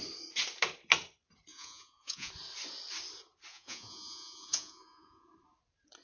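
Wall light switches being flipped: a few sharp clicks about half a second in, and two more later on. A faint steady hum sets in partway through.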